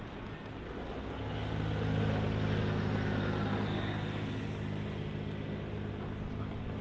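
A passing engine, a steady low hum that swells about a second in, peaks and then slowly fades, with a faint falling whine on top.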